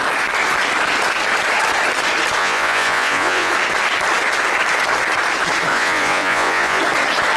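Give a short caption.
Large audience applauding steadily.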